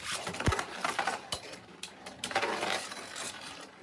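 Two Beyblade Burst spinning tops ripped from their launchers into a plastic stadium, then spinning, scraping and clashing inside it, with sharp clacks about two-thirds of a second and one and a half seconds in.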